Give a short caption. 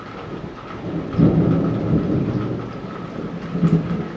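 Thunder rolling in after a nearby lightning flash.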